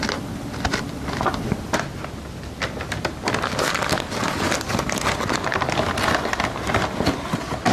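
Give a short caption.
Plastic packaging crackling and crinkling.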